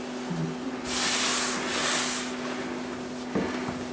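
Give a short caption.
Hands rubbing butter and flour into crumbs for shortcrust dough on a floured wooden worktop.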